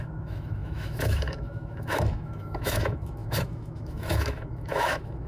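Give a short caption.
Chinook one-bolt tendon universal-joint windsurf mast base knocking and clicking as it is moved by hand on the board: a series of about nine sharp knocks.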